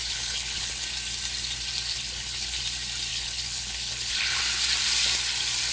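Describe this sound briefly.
Marinated goat chops sizzling in hot oil on an iron tawa.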